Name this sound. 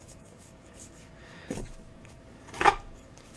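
booster pack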